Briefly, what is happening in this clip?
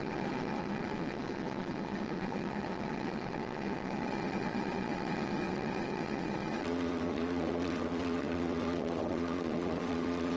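John Deere 6620 combine running under load while harvesting corn, its engine and threshing machinery droning steadily inside the cab.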